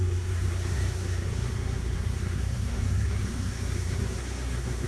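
Dune buggy sand rail's engine idling steadily shortly after a cold start.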